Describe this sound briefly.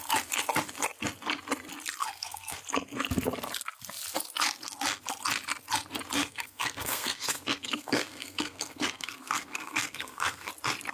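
Close-miked crunching and chewing of sauced fried chicken, many quick crisp crunches following one another.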